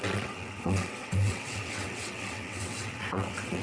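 A few light knocks and rubs of a wooden rolling pin and hands working paratha dough on a stone countertop, the loudest a dull thump about one and a half seconds in and a sharper knock near the end, over a steady low hum.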